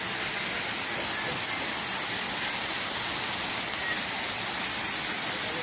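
Steady rush of water falling into a pool from a fountain jet and small waterfalls over rockwork.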